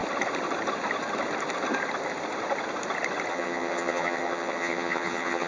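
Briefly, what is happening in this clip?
Underwater ambience on a shallow coral reef: a steady crackling hiss.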